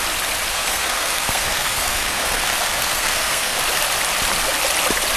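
Justice Creek, a small mountain creek, flowing over rocks: a steady wash of water noise.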